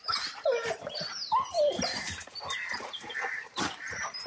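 Several excited dogs whining, yipping and giving short barks in quick succession while they have a cat cornered up a wall.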